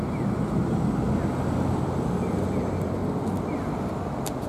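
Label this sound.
traffic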